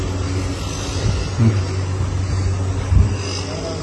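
A steady low mechanical hum, like a nearby engine or motor running, with a short dull thump about three seconds in.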